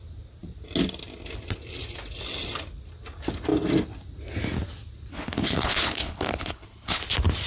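Handling noise of small die-cast model crane parts and the camera being moved over a tabletop: scattered clicks, scrapes and rustles, busiest about five and a half to seven and a half seconds in.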